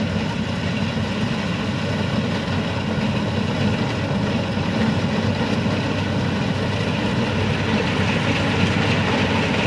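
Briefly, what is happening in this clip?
Rice combine harvester running as it cuts standing rice, its engine and threshing machinery making a steady mechanical din that grows louder as the machine draws closer.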